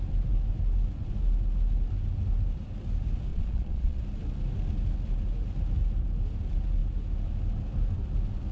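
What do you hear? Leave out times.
Steady road noise inside a moving car on a wet highway: a constant low rumble of tyres and engine, with an even hiss from the tyres on the rain-soaked pavement.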